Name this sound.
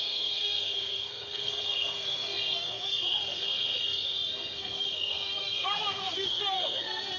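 crowd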